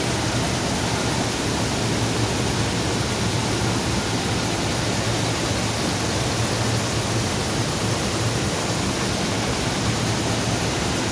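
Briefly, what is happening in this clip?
Weaving looms running together in a weaving shed: a loud, steady, even din with no pauses or changes.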